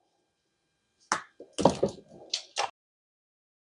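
The plastic outer sheath of 14/2 Romex cable being cut and pulled apart by hand, heard as a handful of short, sharp snips and tearing sounds over about a second and a half, starting just over a second in.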